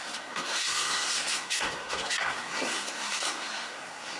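A few short rustles and soft knocks of wrapped parcels being handled, the loudest about two and a half seconds in.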